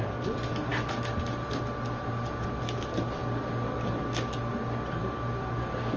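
A long knife working through a giant bluefin tuna's flesh along the bone, with scattered sharp clicks and knocks of the blade, the loudest about a third of half a second in, over a steady hum.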